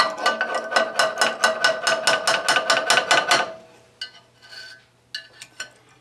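Hammer tapping clamped mild-steel flat bar about five times a second for a few seconds, each light blow ringing the steel, to knock the parts into line before tack welding; a few faint clinks follow.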